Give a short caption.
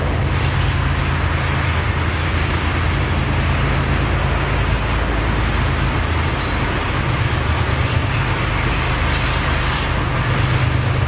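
Long freight train of tank cars rolling past at a distance: a steady rumble and hiss of wheels on rail, with a low steady drone underneath.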